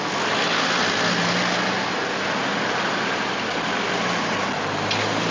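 Street traffic noise: a motor vehicle's engine running under a steady hiss of road noise, with a light click at the start and another near the end.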